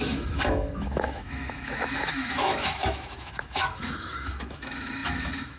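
Handling noise: scattered light knocks and clicks with rubbing as the phone camera is moved about by hand.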